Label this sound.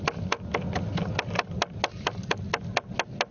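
knife chopping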